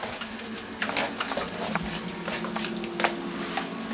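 Irregular footsteps and small knocks on a wooden chalet floor, over a low steady hum.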